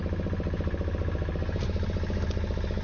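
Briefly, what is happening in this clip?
Fishing boat's engine running steadily, with a low, even pulsing drone. A few sharp clicks sound over it.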